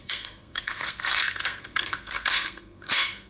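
Slide of a WE Glock 19 gas-blowback airsoft pistol being fitted onto its frame. Small clicks and scraping as it slides along the rails, then two sharp clacks about two and a half and three seconds in. The guide rod is not aligned, so the slide is not seating properly, a common snag on reassembly.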